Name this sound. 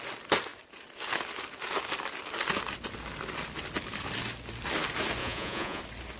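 plastic packaging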